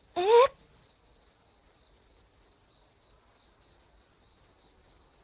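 Crickets chirping in a steady high trill as night ambience. Near the start, a girl gives one short, surprised, rising "eh?".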